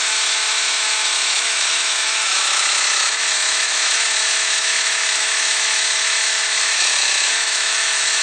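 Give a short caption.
Farm tractor engine running, heard sped up: a steady, high, thin whir with no low rumble.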